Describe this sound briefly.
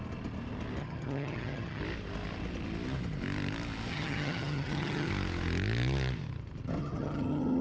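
KTM 125 SX two-stroke motocross engine heard from the rider's own bike, revving up and falling back through the gears while riding.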